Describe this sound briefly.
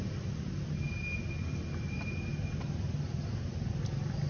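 Steady low outdoor rumble.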